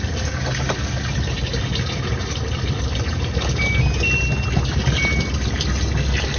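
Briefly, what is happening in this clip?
A stream of water pouring steadily and splashing into the drum and centre drain of an LG top-loading washing machine during cleaning, with a low steady hum underneath.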